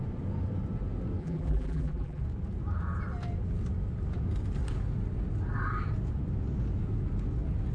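Steady low rumble inside the cabin of an Airbus A319 rolling along the ground after landing, from its engines and its wheels on the tarmac. A couple of faint short sounds come about two and a half and five and a half seconds in.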